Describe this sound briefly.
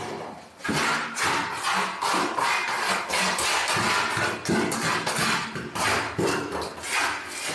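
A trowel scraping and knocking against the inside of a bucket of fine plaster in rough, repeated strokes, with short pauses between runs of strokes.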